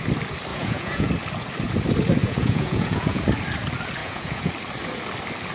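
Swimmers splashing in an outdoor swimming pool, loudest a couple of seconds in and easing off, over a steady watery hiss.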